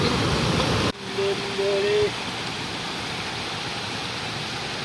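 Glacier-fed mountain stream rushing over rocks, a loud even rush of water. About a second in it cuts to a quieter, steady trickle-and-rush, and a brief steady tone sounds for about a second just after the cut.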